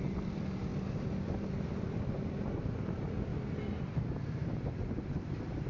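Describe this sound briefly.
Steady engine hum and road noise heard from inside a moving vehicle driving through city traffic.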